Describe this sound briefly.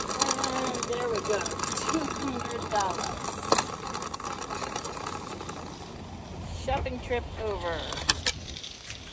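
Shopping cart and manual wheelchair wheels rolling over parking-lot asphalt.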